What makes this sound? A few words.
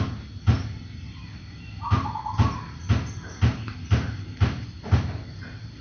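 zebra dove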